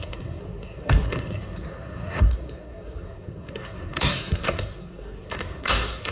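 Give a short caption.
Adjustable footrest's plastic panels and slotted steel height brackets clacking and clicking as the top panel is pressed down and pulled between its height notches.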